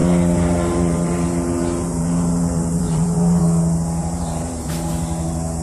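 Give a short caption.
Propeller aircraft engine drone passing over.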